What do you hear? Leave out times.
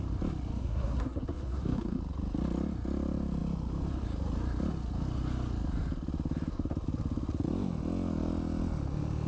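Yamaha YZ250F four-stroke single-cylinder dirt bike engine running under way.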